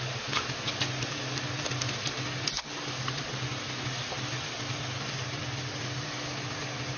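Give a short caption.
Chicken wings sizzling as they fry in a nonstick pan.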